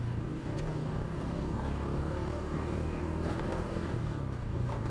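Honda Wave underbone motorcycle's small single-cylinder four-stroke engine running steadily while riding, its engine note shifting slightly about four seconds in.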